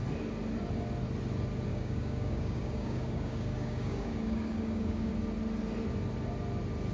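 Plastic injection moulding machine running: a steady mechanical hum with several held low tones, one of which swells for about two seconds past the middle.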